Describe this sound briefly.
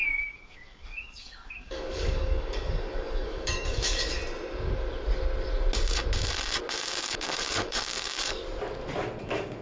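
A few bird chirps.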